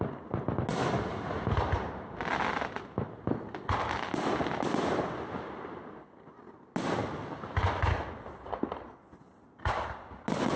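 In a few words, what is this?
fireworks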